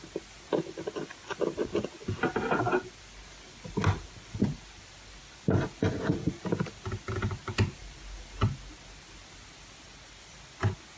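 Irregular clicks, knocks and scratchy rustling as a wooden stick and hands work against a plastic tarantula enclosure and the web inside it. Sharp taps stand out about 3.5, 5.5, 7.5 and 10.5 seconds in.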